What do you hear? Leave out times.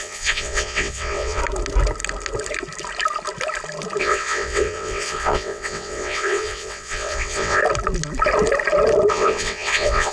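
Underwater sound picked up by a camera submerged over a coral reef.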